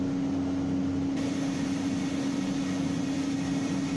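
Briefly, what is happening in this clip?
CNC router spindle running at 18,000 rpm, a steady pitched hum over noise, as its 90-degree V-bit engraves softwood pallet boards.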